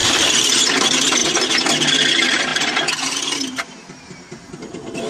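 Workshop tool and machinery noise: a steady mechanical clatter with many quick clicks and rattles, which drops away about three and a half seconds in and returns near the end.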